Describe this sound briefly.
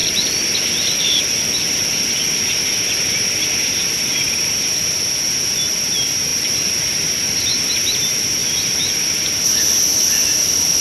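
Bush ambience: a steady, high-pitched drone of insects.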